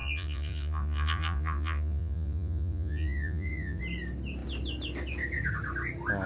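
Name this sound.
songbird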